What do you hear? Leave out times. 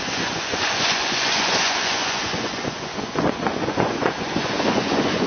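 Choppy sea water sloshing and splashing around a man wading chest-deep, with surf washing and wind buffeting the microphone.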